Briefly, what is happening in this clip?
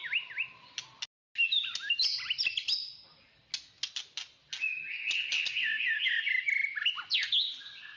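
White-rumped shama of the white-speckled 'blorok' type singing loudly: varied whistled phrases gliding up and down, broken by many sharp clicks.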